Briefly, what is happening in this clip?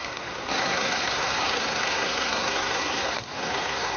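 Car engine idling steadily in short cut-together stretches, broken a few times by clusters of sharp cracks and crunches as plastic toys break under the tyre.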